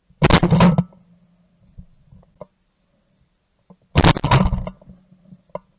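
Two very loud shotgun blasts from a Benelli Super Black Eagle 3 semi-automatic shotgun, about four seconds apart, each ringing out briefly after the report.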